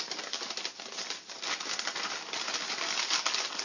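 Brown kraft-paper envelope crinkling and rustling as it is handled and opened, growing louder about halfway through.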